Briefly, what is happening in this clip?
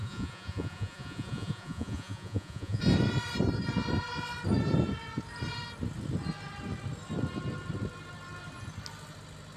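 Steady, held horn-like tones sounding in several stretches, each at a different pitch, over low irregular rumbling.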